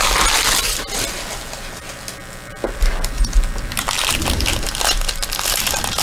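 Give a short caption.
Foil trading-card pack wrapper of a 2021 Bowman Draft jumbo pack being torn open and crinkled by hand.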